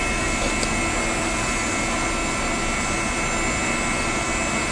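Steady hum and fan noise of a running SGI O2 workstation while it reads an installation CD, with faint steady high-pitched tones and one faint click about a second in.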